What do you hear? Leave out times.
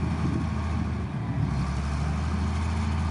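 Heavy diesel engine of earthmoving machinery running steadily with a deep hum.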